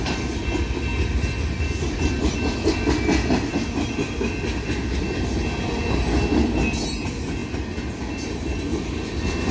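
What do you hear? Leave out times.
Freight cars of a manifest train rolling past close by: a steady rumble of wheels on rail with clickety-clack over the joints.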